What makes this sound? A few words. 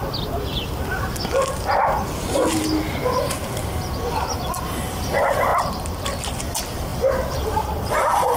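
animal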